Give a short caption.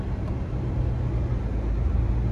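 Steady low rumble of a Subaru's engine and tyres, heard from inside the cabin as it drives slowly over a snow-covered dirt road.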